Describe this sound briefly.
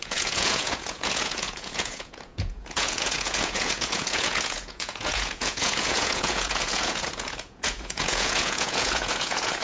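Plastic bag of mini sweet peppers crinkling as it is handled and opened.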